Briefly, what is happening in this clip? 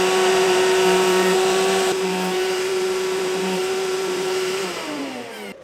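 Router in a router table running at full speed with a steady high whine as a template bit trims hard ironbark.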